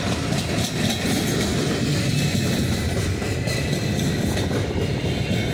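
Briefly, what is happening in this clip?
Freight train of loaded coke hopper cars rolling past, a steady rumble with a close run of wheel clicks over the rail joints.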